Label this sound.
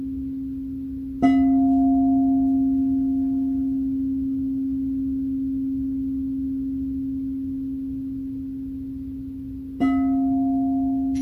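singing bowl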